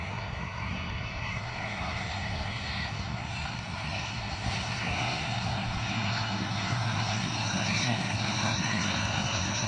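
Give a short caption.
Class 56 diesel locomotive passing under power with a coal train.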